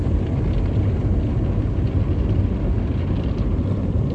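Soft-touch automatic car wash working over the car, heard from inside the cabin: foam and water sheeting and spraying across the glass in a loud, steady rumbling rush.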